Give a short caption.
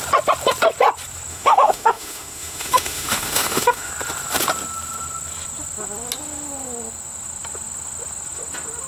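Chicken clucking in short bursts of rapid clucks, several times.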